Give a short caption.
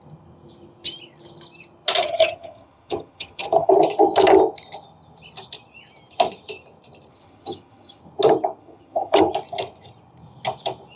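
Hand work on a triplex pump's top valve ports: pliers and small valve parts clicking, clinking and scraping as the check valves are pulled from their seats, in irregular short bursts throughout.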